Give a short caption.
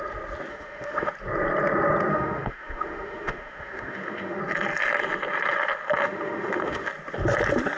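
Sea water sloshing and gurgling around an action camera held at and just under the surface, muffled, with scattered sharp clicks and knocks.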